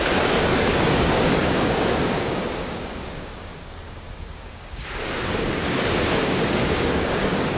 新城鄉順安村, Hualien County - sound of the waves
Sound of the waves, The weather is very hot
Zoom H6 MS+Rode NT4